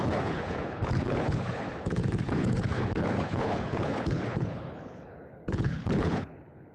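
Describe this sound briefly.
Aerial fireworks bursting overhead: a rapid series of loud booming breaks one after another, fading briefly.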